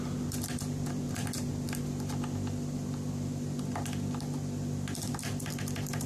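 Rake pick scraping and clicking over the wafers of a cheap three-wafer KORJO TSA luggage lock under tension, held in a vise. The clicks are scattered at first, then turn into a fast, dense rattle about four and a half seconds in, as the picker rakes harder on a lock that is hard to tension.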